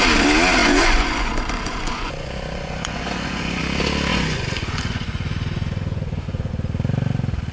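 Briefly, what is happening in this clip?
Enduro dirt bike engine heard from the rider's helmet, running steadily along a trail.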